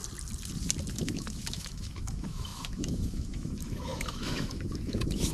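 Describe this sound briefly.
American bison drinking from a plastic stock-water tank.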